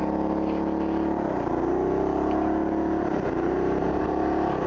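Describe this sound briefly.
Pressure washer engine running while the wand sprays water on the wall.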